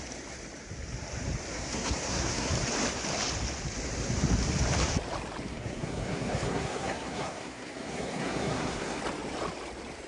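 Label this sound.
waves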